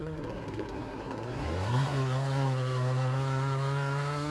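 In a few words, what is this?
chainsaw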